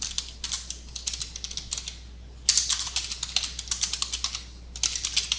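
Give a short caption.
Typing on a computer keyboard.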